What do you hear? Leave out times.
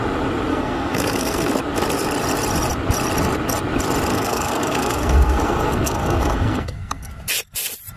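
A drilling machine running with a twist drill cutting into a steel bar, re-drilling at a slightly larger diameter a hole that drifted off position. The cutting sound grows louder in several long stretches and drops back between them.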